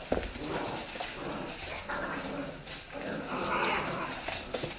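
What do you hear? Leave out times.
Dalmatian puppies whining and yipping while they play-fight over a hanging toy.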